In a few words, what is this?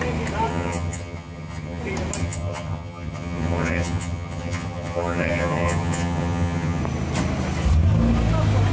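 car engine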